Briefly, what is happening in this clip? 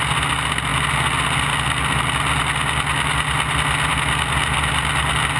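Gaui 500X quadcopter's brushless electric motors and propellers running steadily in flight, heard close up from a camera mounted on its frame, as a steady hum made of several held tones.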